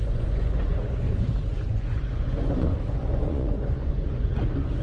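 Fishing boat's engine running with a steady low hum, and wind buffeting the microphone.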